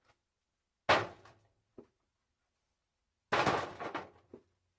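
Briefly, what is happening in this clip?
Lumps of raw clay dropped into a metal trough, clattering on the metal in a dozen or so separate throws.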